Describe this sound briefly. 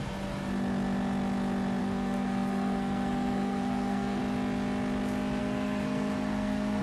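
Matra Jet 6's Renault Gordini 1296 cc four-cylinder racing engine held at high revs under load, heard from inside the cockpit as a loud, steady note.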